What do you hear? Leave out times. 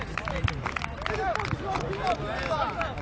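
Footballers shouting and calling to each other across an open grass pitch during play.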